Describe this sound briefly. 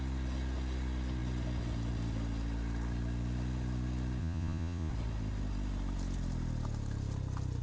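Exhaust note of a Can-Am Ryker 900's Rotax three-cylinder engine, heard right at the tailpipe while riding slowly.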